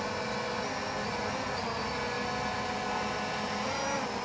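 LMRC LM12 mini quadcopter hovering, its small brushless motors and propellers giving a quiet, steady buzzing hum of several pitches that shift slightly near the end.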